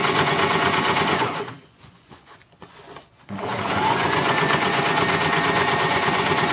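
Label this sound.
sewing machine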